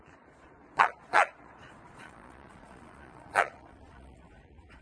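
Dutch Shepherd puppy barking three times: two quick barks about a second in and another about three and a half seconds in. These are aggressive, alert barks on command at a moving helper during protection training.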